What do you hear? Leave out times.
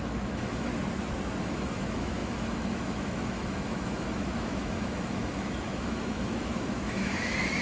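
Steady low hum and rumble of a train at a station platform.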